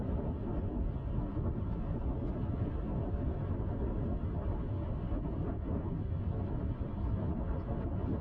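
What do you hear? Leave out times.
Steady wind rumble on the microphone of a moving bike, with road and traffic noise underneath.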